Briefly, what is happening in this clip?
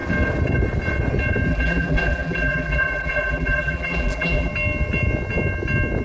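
Railway level-crossing warning bell ringing in a steady, even rhythm. Under it.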